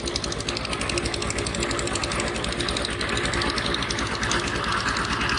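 A small engine running steadily, a fast, even chugging that does not change.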